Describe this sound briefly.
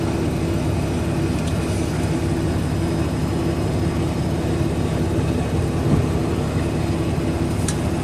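Semi-truck diesel engine idling steadily, heard from inside the cab, with an even hum.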